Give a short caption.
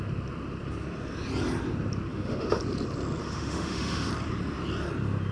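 A motor vehicle's engine running steadily with road noise while driving in traffic.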